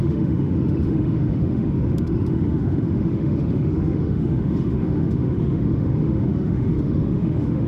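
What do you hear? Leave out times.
Boeing 737 MAX 8 in flight, its CFM LEAP-1B engines and the airflow heard from inside the cabin as a steady, low, unbroken roar with a faint steady tone above it.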